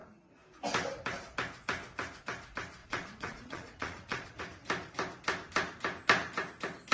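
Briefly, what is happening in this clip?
Kitchen knife slicing a red onion on a cutting board.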